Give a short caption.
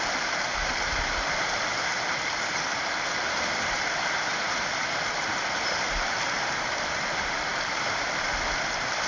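Colorado River rushing steadily over shallow riffles and rocks, with brief low rumbles now and then.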